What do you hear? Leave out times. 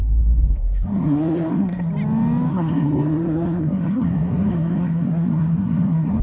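Motorhome driving on the highway, heard from the cab: a steady low rumble of engine and road.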